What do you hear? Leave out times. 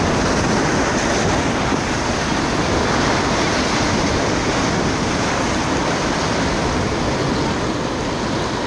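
Ocean surf breaking and washing over rocky ledges.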